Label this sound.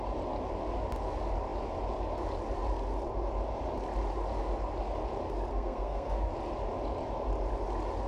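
water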